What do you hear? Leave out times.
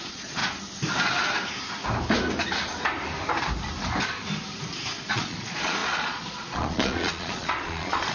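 Steel pail body forming machine running, with irregular metal knocks and clanks from its forming heads and a steady hiss of air.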